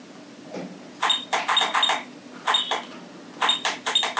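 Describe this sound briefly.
Membrane buttons on a Mechanic MA-SD01 soldering station being pressed over and over while scrolling its settings menu. Each press gives a short click, most with a brief high beep. A few scattered presses come first.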